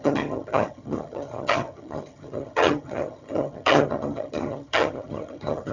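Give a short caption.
Whirlpool FSCR90425 front-loading washing machine tumbling its wet load during a cotton 40 °C wash.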